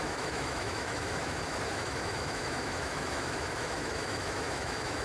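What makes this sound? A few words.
weir water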